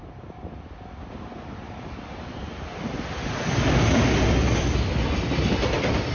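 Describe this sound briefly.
Container freight train hauled by a JR Freight EF510 electric locomotive passing close by, wheels clattering over the rail joints.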